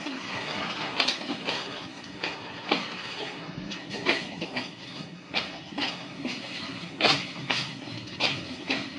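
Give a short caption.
Freight train of railway tank cars rolling past: steel wheels rumbling with irregular clacks over the rail joints.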